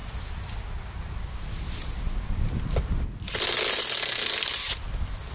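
Draper Expert XP20 20 V brushless 3/4" impact wrench hammering in one short burst of about a second, about two-thirds of the way in, breaking loose a long-seized tractor wheel nut.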